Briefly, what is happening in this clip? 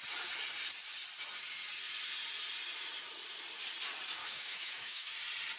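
Compressed-air blow gun with a long wand blasting leaked hydraulic oil off a hydraulic valve block: a steady hiss that swells and dips slightly as the nozzle moves.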